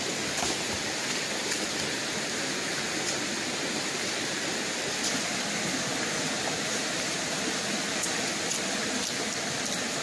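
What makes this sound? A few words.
stream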